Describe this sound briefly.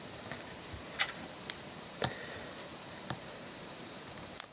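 Small plastic LEGO curved slope bricks clicking and tapping as they are handled, pressed together and set down on a tabletop: a dozen or so short, sharp, scattered clicks.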